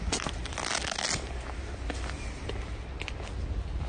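Crunching and rustling of footsteps through dry ground and weeds, loudest as a cluster of crackling bursts in the first second and a half, then quieter rustling over a low rumble.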